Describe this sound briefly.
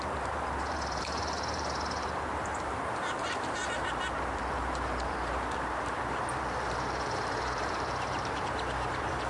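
Steady rushing wind noise.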